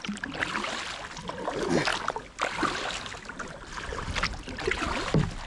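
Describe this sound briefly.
A double-bladed kayak paddle stroking through the water, alternating sides.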